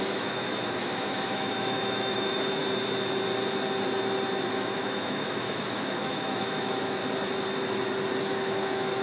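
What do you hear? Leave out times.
Supermax Rebel vertical machining center running with its spindle at steady speed: a high steady whine over the hum and rush of the machine's motors and fans.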